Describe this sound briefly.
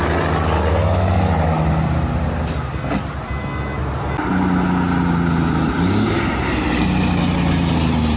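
Diesel semi trucks hauling shipping containers drive past one after another on a highway, mixed with passing cars. The rumble of each truck swells as it passes close and fades away, and the engine pitch shifts up and down as it goes.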